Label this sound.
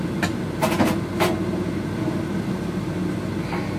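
tool handling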